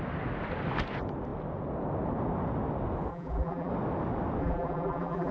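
Whitewater rapids rushing loudly around a kayak, picked up close by a camera on the paddler, with a single short click about half a second in.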